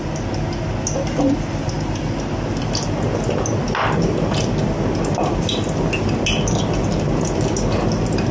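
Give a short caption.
Rice kibbeh deep-frying in hot oil: a soft, steady sizzle with scattered small pops and crackles.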